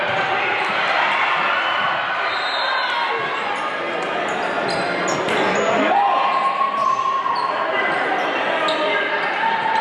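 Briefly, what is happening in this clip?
Basketball dribbled on a hardwood gym floor during a game.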